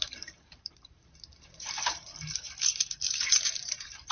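Scour pad scratching and crunching against a wet metal necklace chain in irregular strokes, scrubbing verdigris off the links. A few light clicks come first, and the scrubbing starts about two seconds in.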